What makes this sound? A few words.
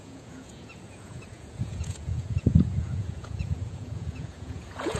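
fish splash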